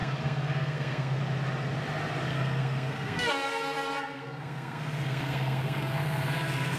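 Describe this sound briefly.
WDG-4D diesel-electric locomotive (EMD 710 two-stroke engine) running as it draws near, a steady low hum that slowly grows louder.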